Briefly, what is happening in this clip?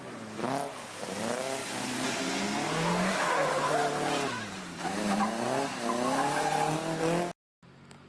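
A car engine revved again and again.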